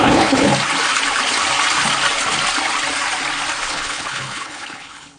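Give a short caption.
Bucket of water poured into a toilet bowl to flush it.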